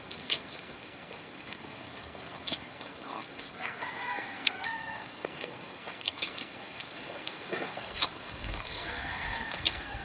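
Chickens calling in the background, with faint rooster crows about three and a half seconds in and again near the end, over scattered small clicks.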